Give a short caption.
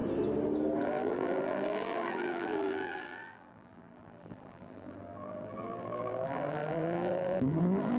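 Car engines revving hard.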